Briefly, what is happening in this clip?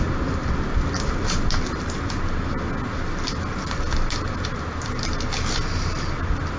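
Thin plastic card sleeve crinkling and crackling in a series of small irregular clicks as a trading card is handled and worked in or out of it.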